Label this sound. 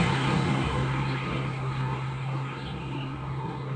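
vehicle engine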